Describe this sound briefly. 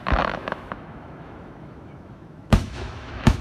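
Aerial fireworks shells bursting.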